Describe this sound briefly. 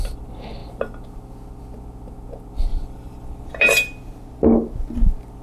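Irregular light metallic clicks and clinks of a piston ring and piston being handled and set into an aluminium cylinder bore, the piston pushing the ring squarely down the bore for a ring-gap check.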